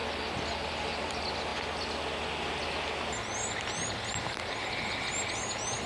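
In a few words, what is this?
bird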